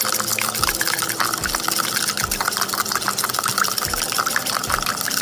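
Metal spoon stirring a thick soy and oyster sauce mixture in a mixing bowl: wet swirling with many quick light ticks of the spoon, stopping shortly before the end.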